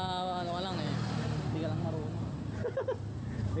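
Mostly voices: a long drawn-out call in the first second and a few short vocal sounds about three seconds in. Underneath runs a steady low engine hum.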